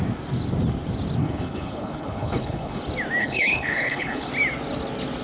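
GWR 6400-class pannier tank working hard with an auto train, its exhaust beats coming steadily at about two a second and dying down after a second or so. Birds chirp several times about midway.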